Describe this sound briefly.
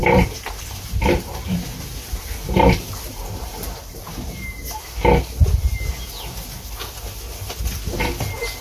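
Large White sow grunting while nursing her litter.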